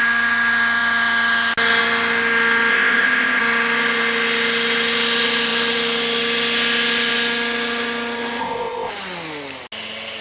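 Radio-controlled model helicopter's engine and rotor running with a steady high whine, then falling in pitch near the end as it settles on the grass and winds down. The sound breaks off suddenly about a second before the end, leaving a quieter steady hum.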